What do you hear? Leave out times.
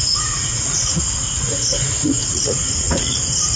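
Crickets chirping in short, repeated high trills over a steady high insect hum, with a few faint clicks.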